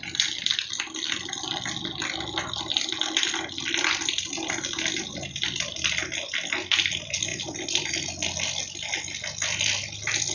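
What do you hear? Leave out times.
Steady rain falling, dense with the ticks of close drops spattering, as water runs off the roof edge.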